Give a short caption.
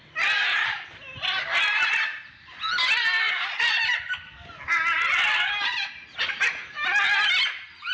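Macaws squawking.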